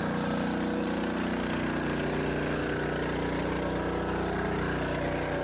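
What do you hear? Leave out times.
Small engine running steadily near idle, its pitch shifting up and down a few times.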